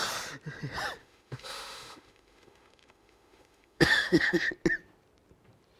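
A man crying: broken sobs and coughing breaths in two bouts, one at the start and another about three and a half seconds in, with quiet between.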